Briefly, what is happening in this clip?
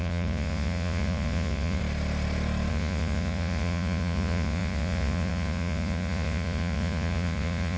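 A motor or engine running steadily.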